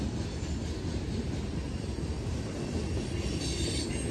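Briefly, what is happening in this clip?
Coal train hopper cars rolling past on the rails: a steady heavy rumble of wheels and cars. High-pitched wheel squeal comes and goes on top of it.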